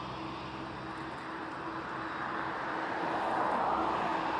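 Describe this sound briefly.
Twin jet engines of a Boeing 787 taxiing at low thrust: a steady turbine whine over a broad rush.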